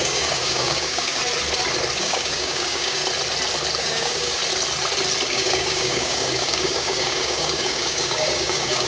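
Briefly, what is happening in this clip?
Water running steadily from a tap, rinsing soap suds off a plastic car tail-light lens.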